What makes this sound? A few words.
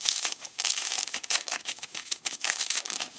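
card pack wrapper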